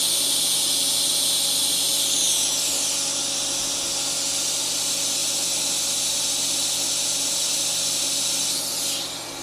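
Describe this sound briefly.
TIG welding arc on stainless steel at about 50 amps.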